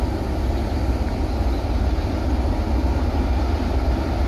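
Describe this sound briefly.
Low rumble of the diesel locomotives of an approaching freight train, still out of sight, growing slowly louder. The consist is BNSF GE power, one Evolution-series unit and two Dash 9-44CWs. Birds chirp briefly a few times over it.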